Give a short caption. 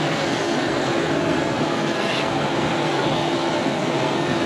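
Shop vac running steadily, its hose sucking built-up dust out of the inside of a gas furnace cabinet.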